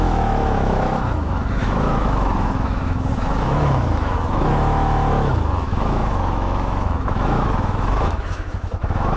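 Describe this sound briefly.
Bajaj motorcycle engine running and revving in low gear over rough ground, its pitch rising and falling with the throttle.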